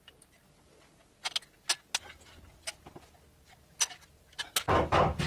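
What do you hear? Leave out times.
Manual caulking gun clicking at irregular intervals as its trigger is worked to run sealant along the bottom edge of the shower pan.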